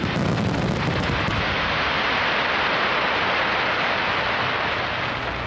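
Aerial firework shells bursting in a fast, dense volley with low booms, then a steady crackling hiss as glittering stars burn out, easing off slightly near the end.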